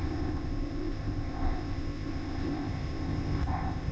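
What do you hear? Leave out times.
Piper Archer II's four-cylinder Lycoming engine running steadily, a low drone heard from inside the cabin.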